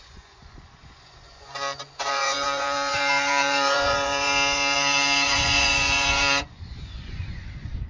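DeWALT angle grinder with a cut-off disc cutting through a car's sheet-metal roof from underneath. It starts briefly about one and a half seconds in, then runs with a loud, steady high whine for about four and a half seconds and cuts off suddenly.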